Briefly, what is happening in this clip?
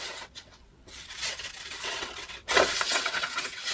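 Scissors cutting through a paper sewing pattern in a run of irregular snips, with the paper sheet rustling as it is turned.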